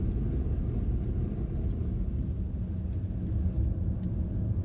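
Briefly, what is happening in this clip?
Steady road noise inside the cabin of a 1999 Ford Taurus cruising at highway speed: a low, even rumble of tyres, engine and wind that stays level throughout.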